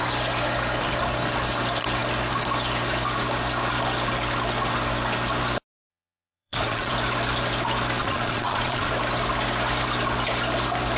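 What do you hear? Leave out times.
Large home aquarium bubbling: a steady stream of air bubbles from air diffusers driven by double air pumps, water trickling through the filters, and a constant low pump hum underneath.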